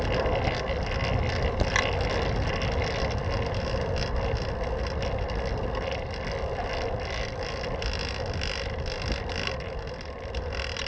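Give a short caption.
Fixed-gear bicycle rolling along pavement, heard from a camera mounted on the bike.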